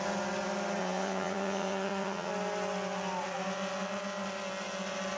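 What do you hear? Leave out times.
DJI Phantom 3 Professional quadcopter hovering, its four electric motors and propellers giving a steady, many-pitched whine.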